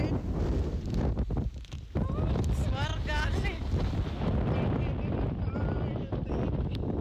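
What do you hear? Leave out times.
Strong gusty wind blasting across the microphone, loud and continuous.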